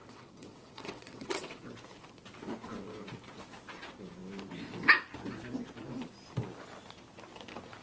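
Six-week-old Samoyed puppies play-fighting, with low growls and grumbles and one short, sharp high cry about five seconds in, the loudest moment.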